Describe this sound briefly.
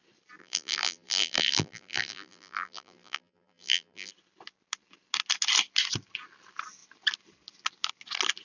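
Trading cards and their foil pack wrappers being handled on a tabletop.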